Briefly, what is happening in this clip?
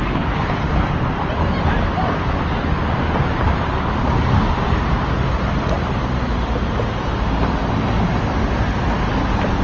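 Steady city street noise heard from a moving bicycle: car traffic passing through intersections, with wind on the microphone.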